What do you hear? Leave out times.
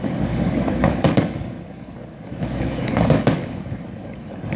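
Fireworks display.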